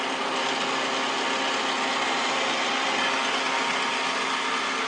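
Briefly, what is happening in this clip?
Vertical milling machine spindle running with a 7/16-inch four-flute carbide end mill, cutting a keyway slot in a metal shaft.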